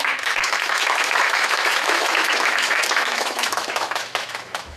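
Audience applauding, a dense patter of many hands clapping that thins out and dies away in the last second or so.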